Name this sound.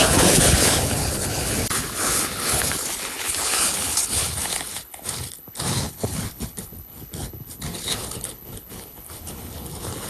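fabric rustling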